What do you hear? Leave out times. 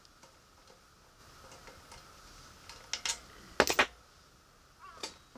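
Metal clinks and clicks as gloved hands handle a small generator engine's crankcase cover and crankshaft end.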